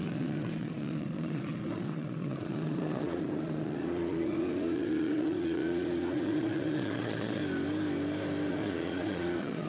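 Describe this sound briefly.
Aveta Ranger Cub Cross 115's 115cc single-cylinder four-stroke engine running as the bike is ridden, its pitch rising and falling with the throttle.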